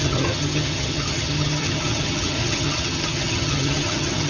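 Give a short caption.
Mizuna, carrot and onion sizzling in a nonstick frying pan as they are stir-fried and turned with chopsticks.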